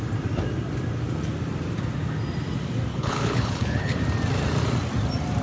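Street traffic: motorcycle engines running as a steady low rumble, with louder, noisier vehicle sound from about three seconds in.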